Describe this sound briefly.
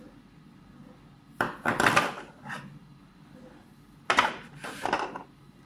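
Hard plastic clicks and clatter as the attachment heads of a Kemei KM-600 grooming kit are lifted out of and set into their plastic stand, in several short bursts of handling.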